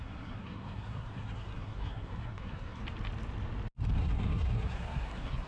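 Wind buffeting the microphone during a bicycle ride on a wet path: a steady low rumble with a hiss over it. It cuts out for an instant about four seconds in, and the rumble is louder after that.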